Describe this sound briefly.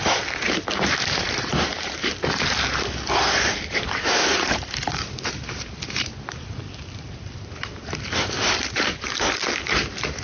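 Hands kneading and squishing glossy slime mixed with foam beads.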